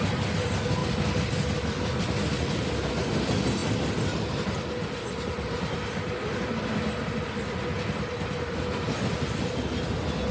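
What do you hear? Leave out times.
Cars of a mixed freight train rolling past: a steady rumble of steel wheels on rail with a run of clicks over the rail joints and a steady whine over it.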